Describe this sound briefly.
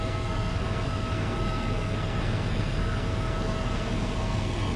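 Helicopter turbine and rotor running steadily, a deep constant rumble with a steady high whine over it.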